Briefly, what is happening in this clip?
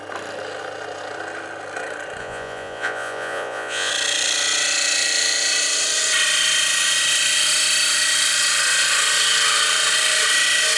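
Benchtop drill press driving a large hole saw into thick plywood.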